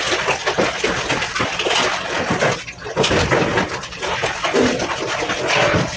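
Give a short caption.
A cloth rubbing and scrubbing over a gas stove, in irregular strokes, with scattered sharp knocks and clatters as the oven door is opened and handled.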